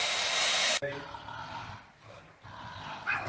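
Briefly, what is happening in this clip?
Handheld hair dryer blowing steadily.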